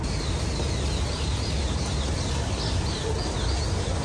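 Small birds chirping over and over in short, high calls, over a steady low background rumble.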